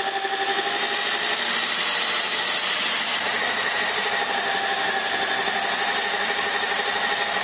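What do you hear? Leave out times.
Ridgid 1/2-inch variable-speed corded drill running steadily, its trigger held by a Velcro strap, driving a 6-inch hole saw down through plywood.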